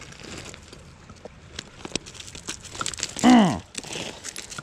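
Rubber boots crunching and shifting on loose creek gravel, with scattered clicks of stones knocking together. About three and a half seconds in comes a short, loud exclamation from a person, its pitch rising and then falling.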